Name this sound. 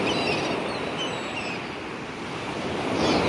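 ocean waves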